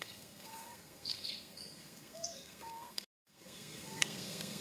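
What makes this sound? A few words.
birds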